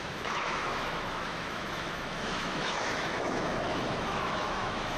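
Ice hockey play heard from on the ice: a steady rush of noise with three short, sharp scrapes, one about half a second in and two close together around three seconds in, the sound of skate blades and sticks on the ice.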